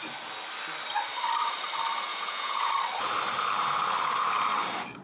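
Hitachi 18-volt cordless drill running a drill-saw bit into a 3/4-inch board: a steady motor whine, joined about half a second in by the rough grinding of the bit chewing through the wood. The grinding gets louder, then the drill stops about four and a half seconds in.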